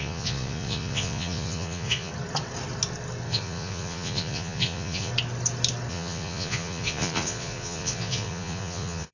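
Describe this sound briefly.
Sweet potato fritters frying in a shallow pan of oil: a continuous sizzle with many small crackles over a steady low hum.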